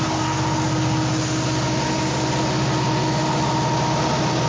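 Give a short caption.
Rear-end diesel locomotives of a Norfolk Southern ethanol tank train running loud and steady under load as they climb away.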